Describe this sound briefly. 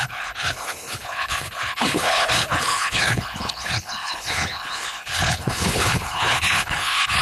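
Pocket American Bully dogs panting hard and fast with their tongues out, in an even run of quick breaths.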